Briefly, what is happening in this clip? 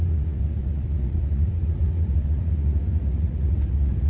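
Airbus A380 cabin noise during takeoff and initial climb: a loud, steady low rumble of the engines at high thrust.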